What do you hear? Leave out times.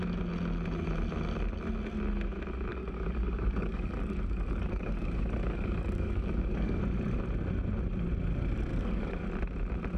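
Briggs & Stratton LO206 single-cylinder four-stroke kart engine running hard on track, heard from on board the kart over road and wind noise.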